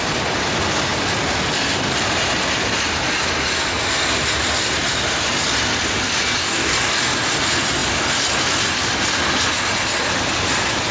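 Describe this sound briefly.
Container freight train's wagons rolling past close by at a steady speed: a loud, even rolling noise of steel wheels on the rails that holds constant throughout.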